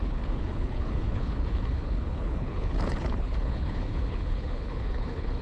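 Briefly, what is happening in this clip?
A Toyota Hilux pickup driving slowly close ahead, its engine and tyres running on the wet road, mixed with steady wind rumble on the camera of a moving bicycle.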